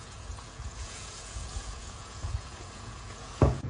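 A stainless pan of mussels, scampi and cherry tomatoes sizzling steadily in oil just after white wine was poured in. A single sharp knock near the end, a wooden spoon against the pan.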